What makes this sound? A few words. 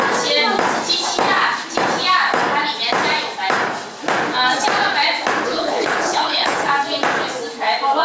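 hammer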